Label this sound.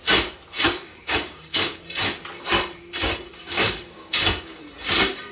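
gravel tamping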